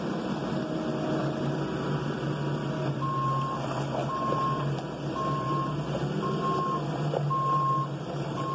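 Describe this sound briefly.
Case 580ST backhoe loader's diesel engine running as the machine moves about.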